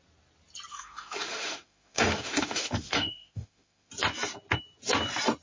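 Liquid poured from a plastic jug into a small drinking glass, then a cleaver chopping ginger root on a wooden table: a quick run of sharp chops, some leaving the blade briefly ringing.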